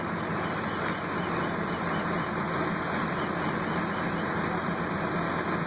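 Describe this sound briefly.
Fire apparatus diesel engines running steadily at the fireground: a constant engine drone that does not change.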